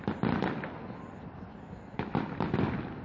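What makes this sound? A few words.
fireworks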